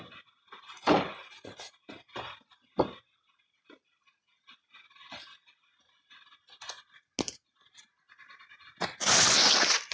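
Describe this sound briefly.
Handling noise: a few dull thumps and light knocks as an object is set down and someone moves around on the platform.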